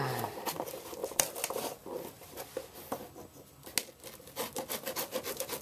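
Serrated switchblade knife cutting through the packing tape on a cardboard box: a run of short, irregular scrapes and clicks as the blade drags along the seam.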